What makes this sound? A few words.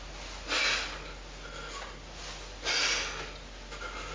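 breathing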